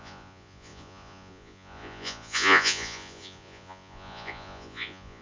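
Wet mouth sounds of biting and sucking on a whole geoduck's siphon, with the loudest wet burst about two and a half seconds in, then smaller clicks of chewing.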